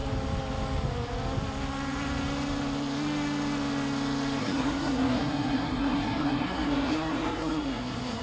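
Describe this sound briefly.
Hubsan H501S quadcopter's brushless motors and propellers, heard up close from a camera mounted under the drone.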